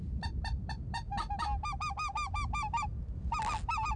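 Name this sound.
goose call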